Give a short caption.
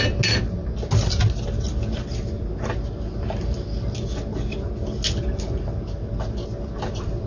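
A small metal tin of epoxy resin handled and opened, with a few sharp metallic clinks.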